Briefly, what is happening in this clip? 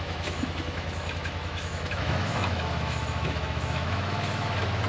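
Four-wheel ATV engine running with a steady low pulse.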